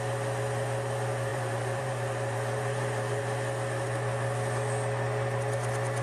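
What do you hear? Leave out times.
Metal lathe running steadily with a 4-jaw chuck spinning: an even low hum from the motor and drive, with a fainter steady whine above it.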